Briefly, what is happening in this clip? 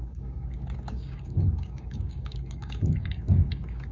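A feral tabby cat chewing wet food from a plate close by: a steady run of small wet clicks and smacks.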